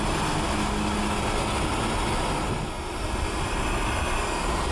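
Handheld electric heat gun blowing hot air onto a vinyl sticker to soften its adhesive: a steady whoosh of the fan with a faint motor hum, and a click near the end.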